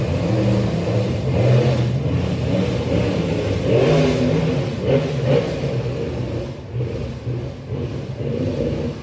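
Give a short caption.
Monster truck engines revving hard during a side-by-side race, the pitch repeatedly climbing and dropping as the drivers get on and off the throttle.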